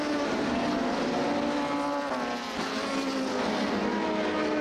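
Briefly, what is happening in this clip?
A field of dirt-track race cars' engines running around the oval, several engine notes overlapping and rising and falling as the cars go through the straights and turns.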